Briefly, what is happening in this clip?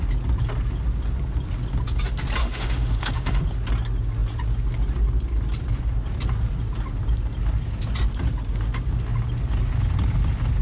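Vehicle engine running steadily under way, heard from inside the cab as a constant low rumble, with scattered knocks and rattles as it drives over a rutted snow track.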